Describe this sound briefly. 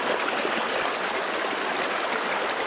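Water of a rocky stream flowing over stones, a steady even rush with no let-up.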